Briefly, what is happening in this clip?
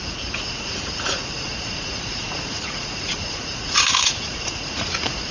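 Crickets chirring steadily at two high pitches, with short clinks and clatters of a spoon on a plate while eating.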